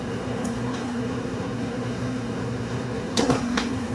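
Steady low electrical mains hum, with a few light clicks and knocks of tool handling near the end.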